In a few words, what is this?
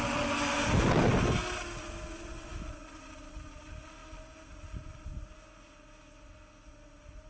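drone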